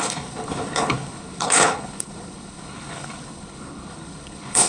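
Small plastic Lego pieces handled in the fingers: a few soft clicks and a brief scrape early on, then one sharp click near the end as pieces snap together.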